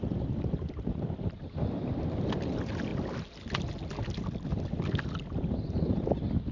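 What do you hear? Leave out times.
Wind buffeting the microphone over water splashing as a hooked fish thrashes at the surface and is drawn in and netted.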